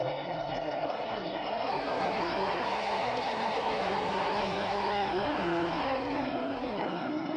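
Drag racing car engines at full throttle down the strip, very loud, growing louder about one and a half seconds in, the pitch climbing and stepping down a few times as the car runs through its gears.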